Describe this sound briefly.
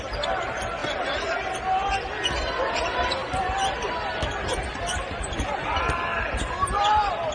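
Basketball dribbled on a hardwood court during live play, as repeated low bounces, with arena crowd noise and voices in the background.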